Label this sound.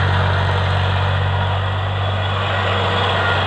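tractor engine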